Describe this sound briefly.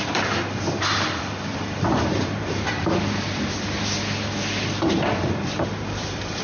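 Long thin wooden rolling pins rolling out dough on a table, with scattered wooden knocks and taps.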